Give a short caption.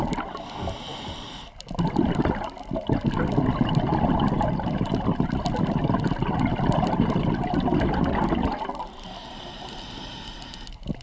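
Scuba diver's regulator breathing heard underwater: long rushes of exhaled bubbles, two long ones with a shorter one between, separated by quieter stretches as the diver breathes in.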